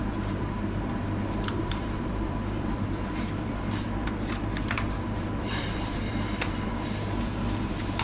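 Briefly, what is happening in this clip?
Scattered plastic clicks and snaps from a handheld price-labelling gun being loaded with a new label roll that is still catching.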